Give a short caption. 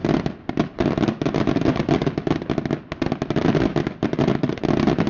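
Daytime aerial fireworks.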